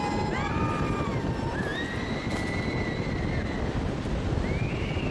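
Long, high-pitched human yells during a bungee jump's free fall, three of them, each held for a second or more and bending up and then down in pitch. Under them runs a steady rushing noise of wind and the river in the gorge.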